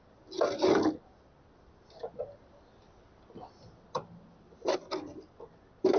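A metal hand tool clicking and scraping against a small mower engine's carburetor, working a rubber gasket loose. The sounds are scattered and brief: a longer scrape about half a second in, a few light clicks, and another scrape near the end.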